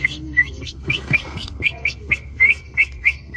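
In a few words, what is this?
whistling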